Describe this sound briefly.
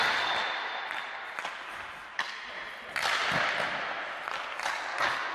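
Ice hockey sticks striking pucks in repeated shots from a standing position.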